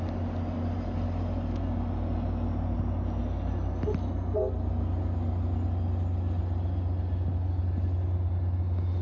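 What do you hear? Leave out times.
MBTA commuter train with an F40PH-type diesel locomotive moving past.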